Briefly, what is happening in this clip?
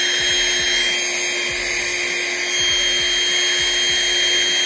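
Small handheld battery-powered air inflator running steadily with a constant motor hum, blowing air into an air mattress as it fills.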